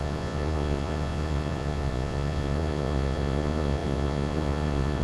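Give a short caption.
Helicopter turbine and rotor noise heard from inside the cockpit, a steady, unbroken din with a faint high whine running through it.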